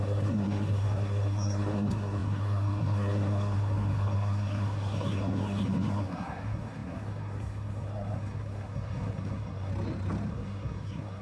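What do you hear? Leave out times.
Voices of people talking at the scene.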